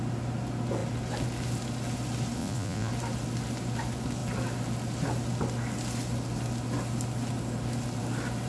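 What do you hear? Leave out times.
Onions, garlic, curry leaves and spice powders sizzling in oil in a stainless steel frying pan while a wooden spoon stirs and scrapes across the pan, making frequent irregular scraping ticks over a steady hiss. A steady low hum runs underneath.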